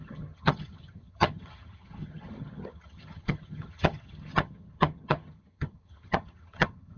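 A large bolo knife chopping a dead eel into bait pieces on wooden deck planks: about eleven sharp blade strikes, a few scattered at first, then about two a second from halfway on.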